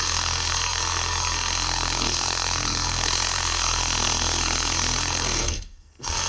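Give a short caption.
Battery-powered Makita one-handed reciprocating saw running steadily as its blade cuts a groove into a lead egg sinker clamped in a vise.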